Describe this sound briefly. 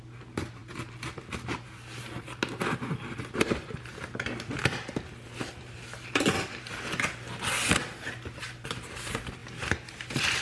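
Handling noises: scattered knocks and clicks.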